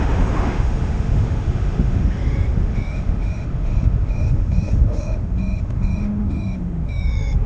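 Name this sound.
wind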